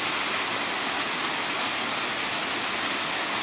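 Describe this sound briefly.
Steady rush of white water from a rocky rainforest stream pouring over boulders and a waterfall.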